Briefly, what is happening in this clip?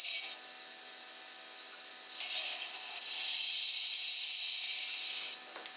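Sound decoder of a Piko HO-scale 040 (BR 55) steam locomotive model, played through its small onboard speaker. Long steam hisses come first.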